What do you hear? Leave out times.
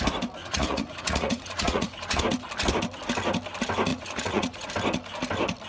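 Old Ruston stationary diesel engine running at a steady speed, giving an even, rhythmic beat over a constant low hum.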